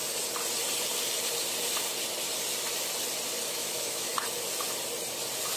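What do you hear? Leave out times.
Thin slices of pork frying in oil in a hot pan, sizzling steadily, with a few faint ticks scattered through.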